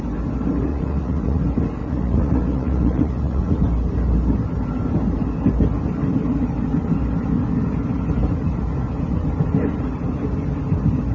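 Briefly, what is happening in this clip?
Indian Railways train running along the track, heard from the coach window.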